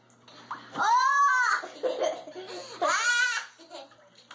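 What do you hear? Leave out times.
A woman's voice making playful, high-pitched squeals and laughter.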